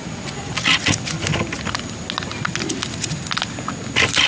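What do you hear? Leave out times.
Crinkling and crackling of a shiny foil lid being peeled off a small plastic chocolate cup.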